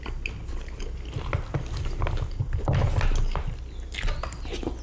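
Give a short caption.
Close-miked chewing and biting of fries with bacon and cheese and breaded parmigiana, with irregular wet crunches and clicks, some of them fork and wooden spoon in foil trays.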